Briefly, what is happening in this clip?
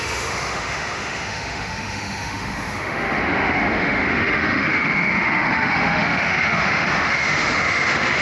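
Jet airliner engines passing low overhead on landing approach.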